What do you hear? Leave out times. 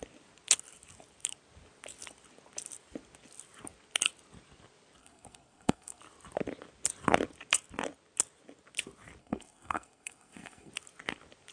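Close-miked biting and chewing of a slate pencil bar: irregular sharp crunches and gritty chewing of the brittle slate.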